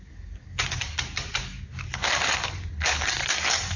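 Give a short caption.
A plastic chewing-gum bottle and candy packaging handled close to the microphone.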